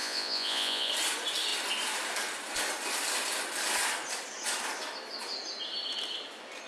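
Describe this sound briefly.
Show soundtrack of high bird-like chirping and fluttering, with rapid clicking throughout and nothing in the bass.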